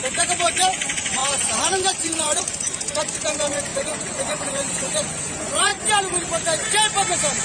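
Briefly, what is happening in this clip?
Speech: a man talking to the camera in Telugu, with road traffic running steadily behind.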